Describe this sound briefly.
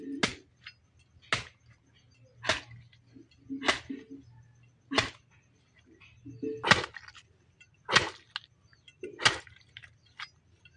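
A heavy cleaver chopping into a pig's head on a wooden block.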